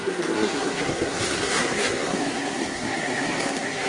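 Steady rushing outdoor noise of wind buffeting the microphone over flowing river water.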